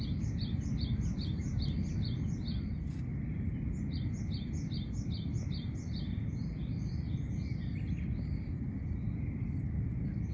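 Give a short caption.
Steady low outdoor rumble under a faint steady high hum.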